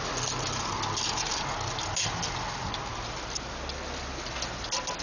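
A few irregular sharp clicks and taps as a steel tape measure is handled against a wooden clock case. The loudest click comes about two seconds in, and two more come close together near the end.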